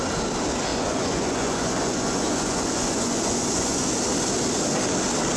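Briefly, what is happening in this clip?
R-32 subway train pulling into the station, with steady wheel and car noise and rail clatter as it runs along the platform.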